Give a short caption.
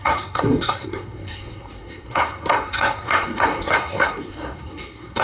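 Chef's knife chopping red shallots on a wooden cutting board: a few spaced chops.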